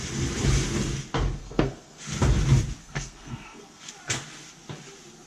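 A new General Electric dishwasher being shifted and walked across cardboard on a tile floor: scraping and rumbling as it slides and rocks, with several sharp knocks of its metal cabinet.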